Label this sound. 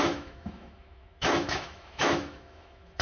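pistol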